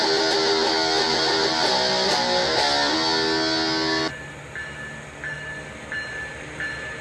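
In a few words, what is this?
train horn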